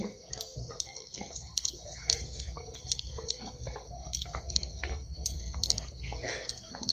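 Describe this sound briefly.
Irregular clicks and rubbing from a handheld phone being carried, over a low rumble.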